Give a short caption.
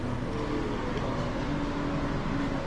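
Steady street traffic noise, motor vehicles running and passing, with faint indistinct voices under it.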